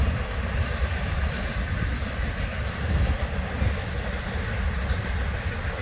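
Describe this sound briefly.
Long intermodal freight train loaded with containers and trailers rolling steadily past at a distance: a continuous low rumble of wheels on rail with some clickety-clack.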